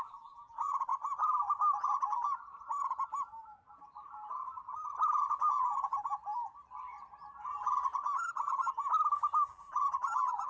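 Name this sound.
zebra dove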